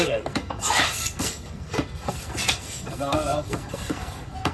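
A heavy cleaver chopping fish on a wooden log block, giving a series of irregular sharp knocks, with voices in the background.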